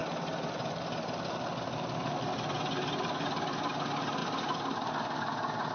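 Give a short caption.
Chaff cutter driven by a 3 hp electric motor, running steadily while green fodder is fed in by hand and chopped by its blades.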